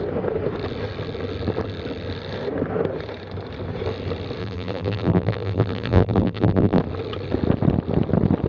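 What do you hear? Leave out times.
Mountain bike rolling fast over a rough trail, heard from close to the rear wheel: a continuous rushing tyre and wind noise, broken by frequent sharp rattles and knocks from the chain and rear derailleur bouncing over bumps.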